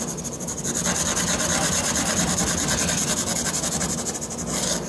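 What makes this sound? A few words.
pencil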